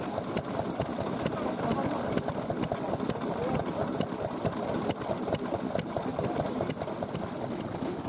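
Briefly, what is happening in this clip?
Vintage Japanese single-cylinder kerosene stationary engines running with a steady, rapid mechanical clatter of firing and exposed valve gear.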